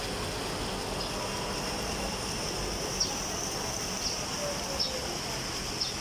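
A steady high-pitched insect buzz, broken by short chirps about once a second, over a low outdoor rumble.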